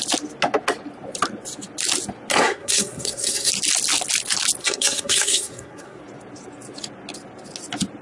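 Foil wrapper of a 2013-14 Panini Titanium hockey card pack crinkling and being torn open by hand. A dense run of sharp crackles lasts about six seconds, followed by a few light clicks.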